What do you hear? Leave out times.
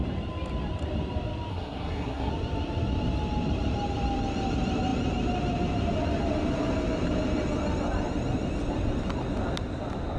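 A London Midland electric multiple unit pulling into the platform and slowing, its rumble growing louder as it passes close, with a whine that falls steadily in pitch as it brakes.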